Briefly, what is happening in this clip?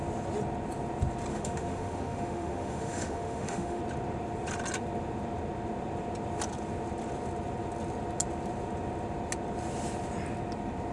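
Steady cabin hum of a parked highway bus, with a constant mid-pitched whine over it and a few light clicks and rattles.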